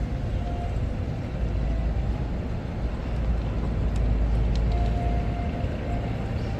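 A steady low outdoor rumble with a few faint ticks.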